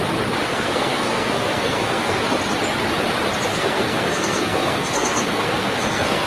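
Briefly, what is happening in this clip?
Fast-flowing stream rushing steadily, the water churning white where it spills over a drop.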